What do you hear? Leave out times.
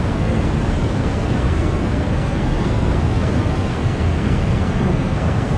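River water rushing over small cascades and around boulders in a narrow sandstone canyon, a steady, unbroken rush of white water.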